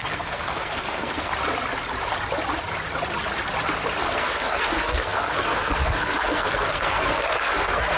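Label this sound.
river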